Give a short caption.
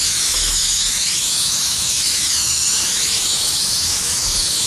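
Aerosol spray paint can hissing in long, steady strokes while the outline of a graffiti throw-up is painted.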